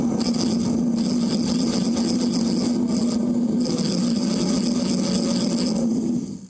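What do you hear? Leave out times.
Steady rolling noise from a bicycle riding along an asphalt street, picked up by a camera mounted low on the bike, with wind on the microphone and a steady hum.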